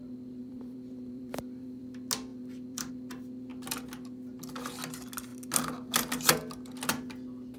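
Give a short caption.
Toshiba PC-G6R stereo cassette deck's transport mechanism clicking and clunking as its control buttons are pressed.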